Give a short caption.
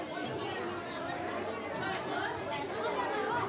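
Chatter of many people talking at once in a crowded room, the voices overlapping so that no single speaker stands out.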